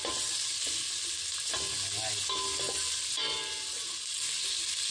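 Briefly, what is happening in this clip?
Garlic, ginger and red onion sizzling in hot oil in a metal pot, stirred with a wooden spoon that knocks and scrapes against the pot in irregular taps, each with a short metallic ring. The aromatics are being sautéed, the garlic already browning.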